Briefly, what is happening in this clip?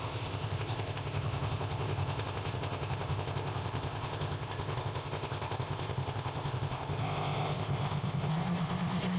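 International Harvester farm-stock tractor's diesel engine working under full load as it pulls the sled, running steadily and growing louder.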